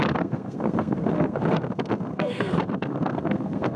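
Wind buffeting the microphone of a handheld camera in the open: a loud, uneven rush of noise with irregular gusty peaks.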